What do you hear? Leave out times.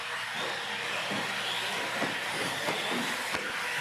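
Several radio-controlled UTV trucks racing on a concrete floor: their motors whine up and down with the throttle over a steady hiss of running gear and tyres, with a few light knocks.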